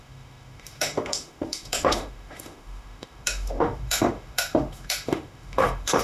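A metal teaspoon stirring glue and slime activator in a bowl, clinking and scraping against the bowl over and over from about half a second in, about two or three strikes a second. The mixture has not yet set into slime.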